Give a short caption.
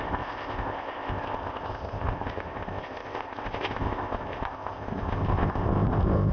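Wind rushing over an action camera's microphone as a mountain bike descends a rocky trail, with scattered knocks and rattles from the tyres and bike over loose stones.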